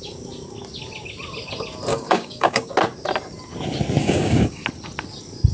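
Insects chirping in a faint pulsing trill behind a handful of sharp clicks and knocks about one and a half to two and a half seconds in, followed by a short rustling burst about three and a half seconds in.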